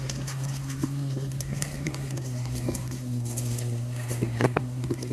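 Sheep grazing close by: many small irregular clicks and crunches of grass being torn and chewed, with one sharper knock about three-quarters of the way in. A steady low hum runs underneath.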